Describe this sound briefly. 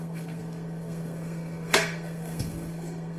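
Chef's knife slicing a red bell pepper on a plastic cutting board.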